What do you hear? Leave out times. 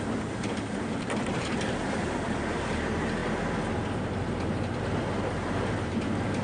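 Steady running noise of a vehicle heard from inside its cabin while driving along a dirt track: a constant low engine hum with a few brief knocks.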